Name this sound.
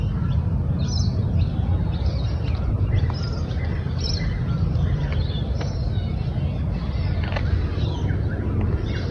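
bird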